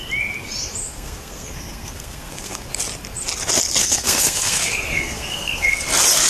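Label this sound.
leaf litter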